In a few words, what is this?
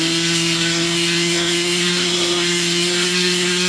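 hedge trimmer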